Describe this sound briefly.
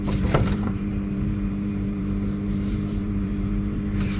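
Steady electrical hum made of several even tones, with occasional crinkles and soft clicks from large paper sheets being handled.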